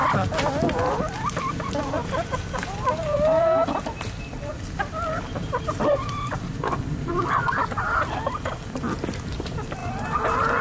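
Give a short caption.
A backyard chicken flock clucking and calling on and off throughout while feeding, with several birds overlapping. There are a few sharp taps mixed in.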